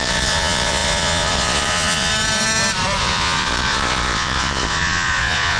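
Small two-stroke engines of GoPed GoQuads running at speed with a high, buzzing whine. The pitch drops about halfway through and falls again near the end as the throttle comes off.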